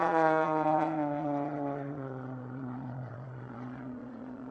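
Pitts Special 'Super Stinker' aerobatic biplane's piston engine and propeller passing overhead. The engine drone is loudest at first, drops in pitch over a second or so, then holds a steady lower note as the plane pulls away into a climb.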